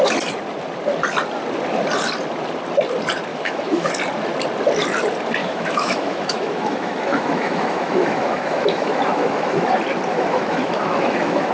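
Water sloshing and splashing in a gold pan swirled by hand, with sharp little clicks through the first half or so. This is the washing stage, where light stones and silt are spilled out over the rim and the heavy particles settle to the bottom.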